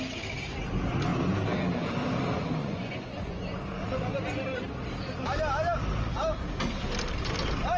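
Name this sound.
bus engine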